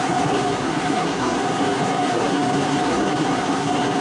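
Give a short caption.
A 1998 Johnson 30 HP two-stroke outboard motor running steadily in a test tank, its speed unchanged throughout.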